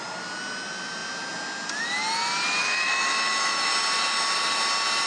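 Electric heat gun blowing hot air onto a solder-seal heat-shrink butt connector to melt the solder and shrink the tubing. Its fan runs with a steady rush and whine; about one and a half seconds in there is a click, and the whine climbs in pitch and gets louder, then holds steady.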